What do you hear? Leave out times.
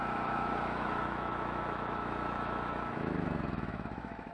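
Duromax MX4500 generator's single-cylinder engine running on propane under load from a pancake air compressor, with a low, fast chugging from the compressor pump.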